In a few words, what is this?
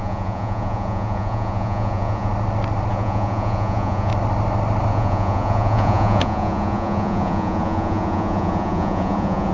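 diesel locomotive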